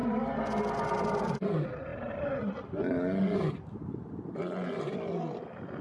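Male lions roaring: a series of calls, each about a second long, bending up and down in pitch.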